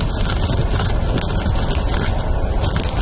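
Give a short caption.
Eurasian badger rooting in dry ground for grubs, scraping at the earth and chewing what it digs out.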